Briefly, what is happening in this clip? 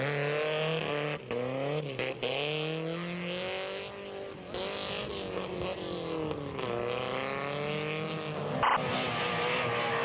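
Race car engines revving hard on a dirt track, their pitch climbing and dropping again and again as the cars accelerate and change gear, often several engines at once.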